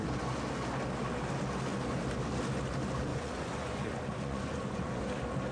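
Sea Ray cruiser's engines running steadily underway, a constant low drone, with wind on the microphone and water rushing past the hull.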